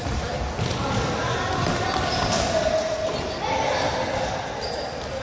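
Youth floorball play in a sports hall: sharp clacks of plastic floorball sticks and ball and footsteps on the wooden floor, with children's voices and drawn-out calls echoing in the large hall.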